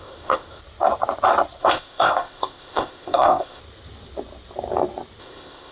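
Small Dremel accessories and their plastic packaging being handled and set down on a mat: a quick run of clicks and rustles over about three seconds, then a shorter patch of rustling about four and a half seconds in.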